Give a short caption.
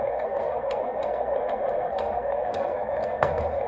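Huina 1592 RC excavator's built-in speaker playing its looped simulated engine sound, a steady drone. Over it come a few sharp plastic clicks and knocks as hands work the rubber track onto the toy.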